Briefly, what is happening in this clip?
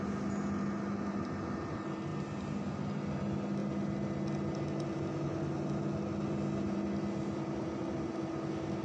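Engine lathe running steadily while a boring tool cuts the inner bore of a large metal die blank. It is a continuous machine hum and gear whine.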